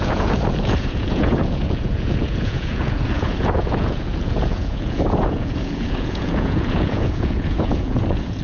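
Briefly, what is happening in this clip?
Strong, cold wind buffeting the camera microphone: a steady, loud rumble of wind noise.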